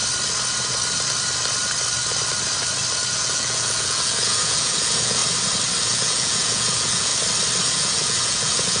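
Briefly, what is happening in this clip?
Commercial bowl-lift stand mixer running steadily, its wire whisk beating egg whites and sugar in a stainless steel bowl toward stiff peaks.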